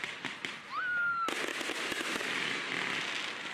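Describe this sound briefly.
Aerial fireworks bursting: a few sharp bangs and a brief rising whistle.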